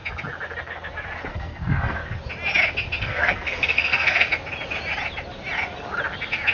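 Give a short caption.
A chorus of frogs calling from a reed-bed lake. Many calls overlap, each a quick rattling run of pulses, and the chorus goes on without a break.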